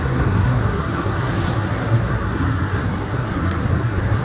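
Steady road and engine rumble heard from inside a moving car's cabin.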